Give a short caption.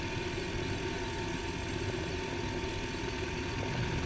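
Mosquito ultralight helicopter's engine and rotor running steadily as it hovers low, heard from the ground.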